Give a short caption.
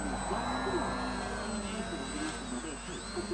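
Electric motors and propellers of two small RC 3D aerobatic planes hovering nose-up, a steady whine whose pitch wavers up and down as the throttle is worked to hold the hover.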